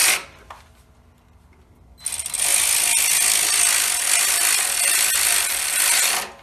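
Cordless electric ratchet whirring as it runs the valve cover bolts in on a riding mower engine. It runs about a second, stops for about two seconds, then runs again for about four seconds. The bolts are only being run up quickly, not torqued down.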